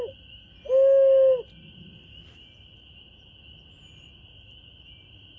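Hoot flute, an owl-hoot locator call, blown in two hoots, each a steady tone under a second long: the first ends just after the start, the second comes about a second in. It is used to shock-gobble roosting turkeys. Behind it, a steady high-pitched chorus of spring peepers.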